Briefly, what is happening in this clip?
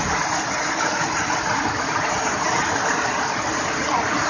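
Steady rush of a waterfall and white-water cascades close by, the water running high and churning.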